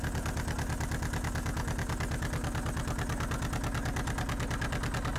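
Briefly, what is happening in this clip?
Engine running loud and close, with a fast, even firing rhythm and a steady low note.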